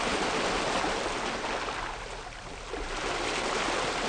Ajia Rumeli, Crete, sea shore - waves splashing on a rocky sea shore of Libyan sea